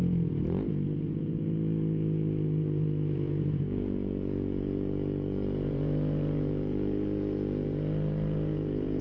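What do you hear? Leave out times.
2014 Yamaha YZF-R125's single-cylinder four-stroke engine running through an Arrow racing header and Arrow Thunder slip-on with dB-killer, heard without wind noise from a phone in the rider's backpack. The engine note steps up and down with throttle and gear changes while riding.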